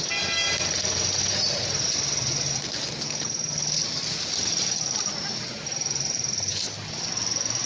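Insects trilling at a high pitch in repeated pulses of about a second each, with a short pitched call about half a second in. Leaves and vines rustle faintly as they are pulled by hand.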